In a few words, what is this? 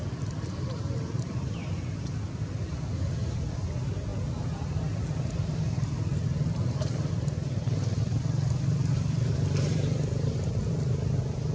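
rumble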